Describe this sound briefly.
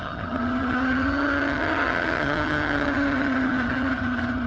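Sport motorcycle engine at racing speed on a track lap, with wind rushing past.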